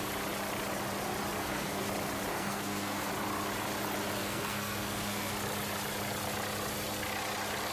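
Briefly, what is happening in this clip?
MQ-8B Fire Scout unmanned helicopter's turboshaft engine and rotor running at a steady, constant level: a low hum with a rushing noise over it.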